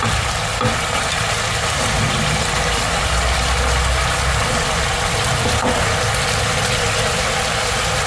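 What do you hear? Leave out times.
Fish-sauce glaze sizzling steadily in a nonstick wok as fried fish balls, sausage and fish-cake strips are slid in from a glass bowl with chopsticks.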